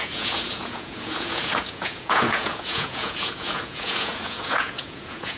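Small rubber glue roller rolled back and forth over wood veneer, spreading a coat of wood glue: soft, sticky rubbing in short strokes, with a few light knocks.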